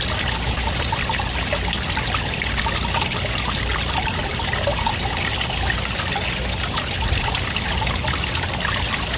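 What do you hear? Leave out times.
Water trickling steadily, with faint scattered ticks of small splashes.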